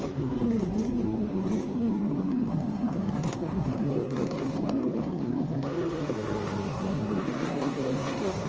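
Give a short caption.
Suzuki RG500 Gamma's two-stroke square-four engine heard on board, revving up and down through the gears.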